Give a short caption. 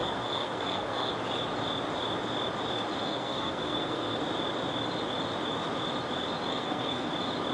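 Crickets chirping in a steady, high, evenly pulsing chorus.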